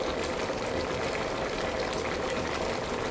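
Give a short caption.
Electric kettle boiling water, a steady bubbling hiss that builds slowly.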